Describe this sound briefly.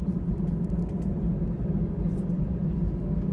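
Steady low hum of an Airbus A320's jet engines at taxi thrust, heard from inside the passenger cabin, holding an even level with a few faint clicks and rattles.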